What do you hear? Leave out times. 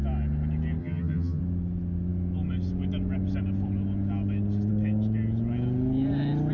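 Stage 3 tuned Audi RS3 saloon's turbocharged five-cylinder engine accelerating hard, rising in pitch and dropping sharply at each upshift. It is heard from inside the cabin.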